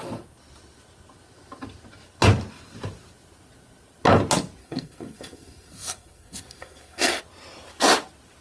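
A handful of separate knocks and clatters of tools handled on a wooden workbench: a cordless drill set down and a bar clamp and 3D-printed plastic jig taken off a pine board. The loudest knocks come about two and a half and four seconds in.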